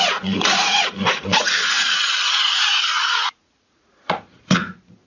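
Twist drill bit cutting through a steel tube under a power drill, a dense grinding noise that wavers in pitch and load. It cuts off suddenly about three and a half seconds in. Two short knocks follow near the end.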